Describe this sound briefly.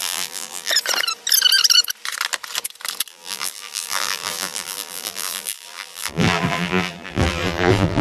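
Packing materials being handled: a marker squeaking and scratching on a plastic poly mailer, and later sheets of paper rustling and crinkling as labels are sorted.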